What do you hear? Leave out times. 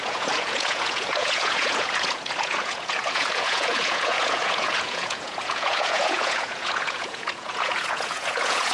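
Hands digging into wet mud and shallow water, squelching and splashing in uneven spells with small wet clicks.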